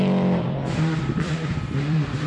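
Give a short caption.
Rally car engines driven hard, pitch rising and falling repeatedly as the drivers shift gears and lift for corners, over several separate car passes that change abruptly.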